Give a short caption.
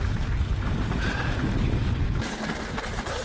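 Wind buffeting the microphone while riding an e-mountain bike, with tyre and trail noise underneath.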